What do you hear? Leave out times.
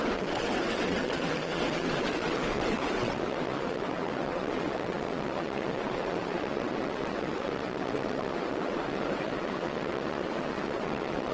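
River rapids rushing steadily, an even wash of water noise.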